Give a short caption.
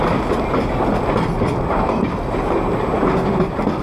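Caboose rolling slowly along yard track, its wheels clicking and knocking over the rail joints and its body rattling, over a steady low rumble.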